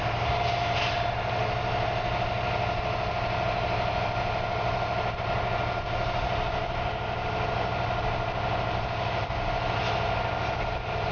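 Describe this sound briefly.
Three EMD SD70ACE diesel-electric locomotives, each with a 16-cylinder EMD 710 two-stroke engine, working hard to restart a heavy loaded freight train uphill: a loud, steady diesel rumble with turbocharger whine that slowly rises in pitch. A few brief sharp sounds cut through.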